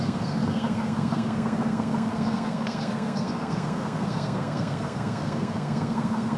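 Outdoor ambience: a steady low hum under a wash of noise, with scattered short high chirps of small birds.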